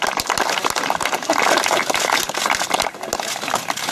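Applause from a small crowd: irregular hand claps, densest in the middle and thinning out near the end.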